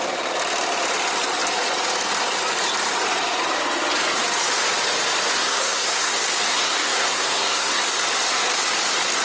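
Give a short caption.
Yanmar farm tractor's engine running loud and steady as the tractor drives, heard close up from the operator's seat.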